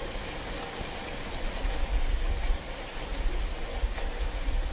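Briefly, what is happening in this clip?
Steady rain falling.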